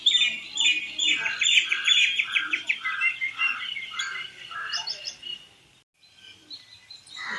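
Birds chirping: a run of repeated high chirps, about two a second, that stops about four and a half seconds in, followed by fainter calls.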